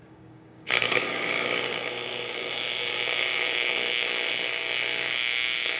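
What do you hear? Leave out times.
TIG welding arc buzzing steadily through one continuous weld.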